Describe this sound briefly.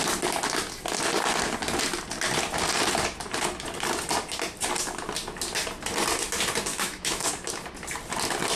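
Foil-lined plastic potato chip packet being squeezed, torn open and pulled apart by hand.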